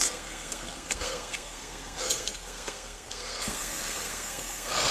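Body-worn police camera rubbing and knocking against the wearer's uniform as he moves, a few scattered clicks over a steady outdoor hiss, with a louder rush of noise near the end.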